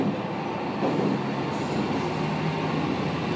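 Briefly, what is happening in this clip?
Amagi Railway diesel railcar heard from inside the car.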